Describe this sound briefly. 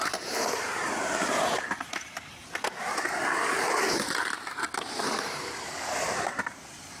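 Skateboard wheels rolling on concrete, with many sharp clacks of the board and trucks striking the concrete and its edges as tricks are popped and landed. It comes in several runs with short quiet breaks between them.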